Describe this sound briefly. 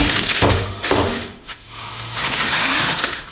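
Rustling and knocking as bagged food and boxes are handled and moved, in irregular bursts with a few dull thunks.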